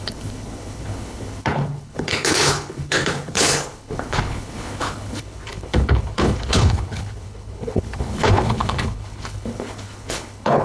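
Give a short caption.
Kitchen handling sounds.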